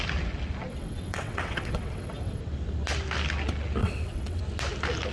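Sharp, scattered clicks at irregular intervals over a steady low rumble: three loud ones a couple of seconds apart, with fainter ticks between.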